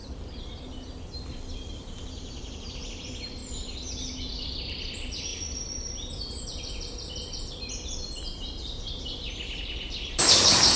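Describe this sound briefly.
Songbirds chirping and trilling in woodland, many short calls overlapping.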